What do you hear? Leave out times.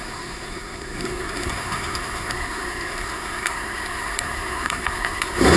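Off-road motorcycle engine falling away from a rev.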